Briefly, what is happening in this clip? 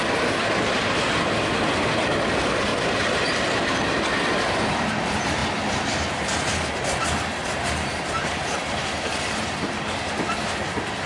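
Union Pacific manifest freight cars (tank cars, steel coil cars, lumber flatcars) rolling past close by, steel wheels clattering over the rail joints in an uneven stream of clicks.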